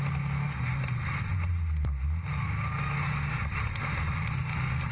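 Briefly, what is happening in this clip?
Rally car engine heard from inside the cockpit, running hard under load, its pitch climbing and falling over and over as the driver works the throttle.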